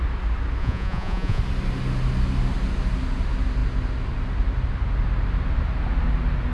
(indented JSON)
{
  "title": "cologne, im sionstal, nearbye bridge",
  "date": "2009-06-25 13:30:00",
  "description": "soundmap nrw: social ambiences/ listen to the people in & outdoor topographic field recordings",
  "latitude": "50.93",
  "longitude": "6.96",
  "altitude": "52",
  "timezone": "Europe/Berlin"
}